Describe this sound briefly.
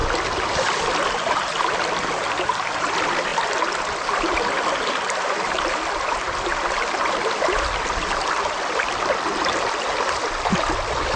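Shallow river water running over a rocky riffle, a steady rush.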